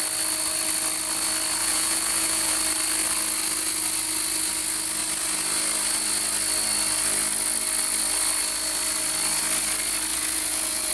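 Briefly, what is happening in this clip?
Radio-controlled scale Gazelle helicopter on T-Rex 600 mechanics in flight.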